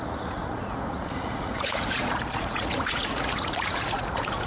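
Lake water splashing and trickling in the shallow margin as a just-released carp swims off: a few small, sharp splashes and drips over a steady hiss.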